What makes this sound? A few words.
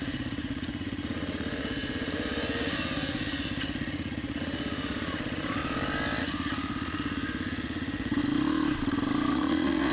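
dirt bike engine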